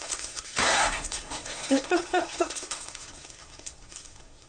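A party popper going off with one sharp bang about half a second in, followed by a short burst of laughter.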